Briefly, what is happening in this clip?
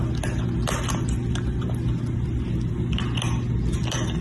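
Baby raccoon chewing food held in its forepaws, with irregular small crunchy clicks and crackles. A steady low hum runs underneath.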